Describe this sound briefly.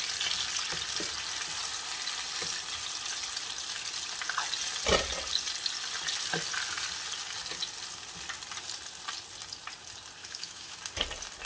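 Battered chicken deep-frying in hot oil in a stainless steel saucepan: a steady sizzle and bubbling, with a few sharp knocks of a slotted spatula against the pan as the pieces are turned.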